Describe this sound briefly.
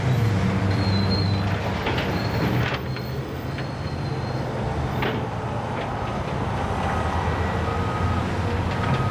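A large engine runs under a dense, steady noise.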